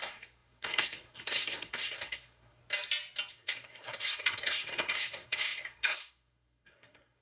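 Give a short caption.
Hand tools working on the motorcycle: several bursts of rapid ratchet-like clicking, broken by short pauses.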